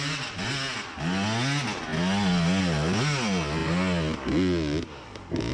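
Dirt bike engine under load on a steep hill climb, revved hard and let off again and again, about two throttle bursts a second. Near the end it dips briefly, then holds a steady higher-revving note.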